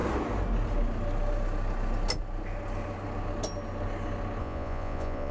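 Cat F2 backhoe loader's diesel engine running steadily with a low hum, with two short clicks about two and three seconds in.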